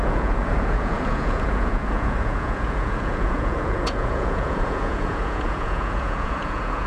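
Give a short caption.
Boeing 737-700's CFM56-7B turbofan engines at takeoff power.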